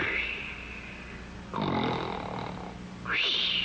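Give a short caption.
Exaggerated comedy snoring.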